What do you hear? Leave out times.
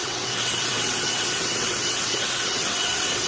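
Electric hand mixer running steadily, its twin beaters whipping eggs, sugar and cake emulsifier in a glass bowl into a thick, pale sponge batter. An even whir with a faint constant whine.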